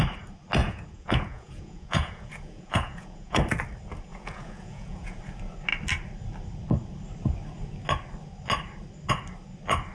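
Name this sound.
hatchet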